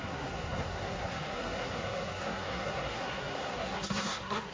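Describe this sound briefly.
Steady background din of a busy roadside food stall with a low hum throughout.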